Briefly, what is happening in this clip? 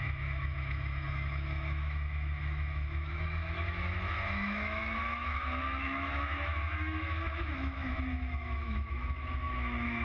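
Motorcycle engine heard from a tank-mounted onboard camera, its note rising and falling with the throttle.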